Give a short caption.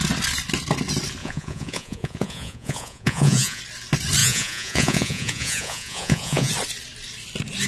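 Plastic toy monster trucks being handled and pushed on a hard floor: irregular clicks, knocks and scraping, with brief bits of voice.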